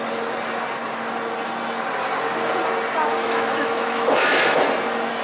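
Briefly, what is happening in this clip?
City street ambience.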